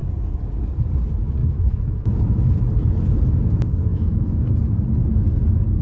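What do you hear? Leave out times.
Car on the move heard from inside the cabin.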